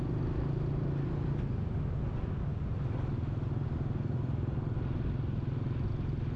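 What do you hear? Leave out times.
Motorcycle engine running steadily while riding, under a constant rush of road noise.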